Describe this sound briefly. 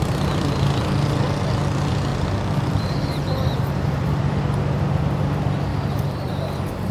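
Street traffic: a vehicle engine running steadily at a low pitch.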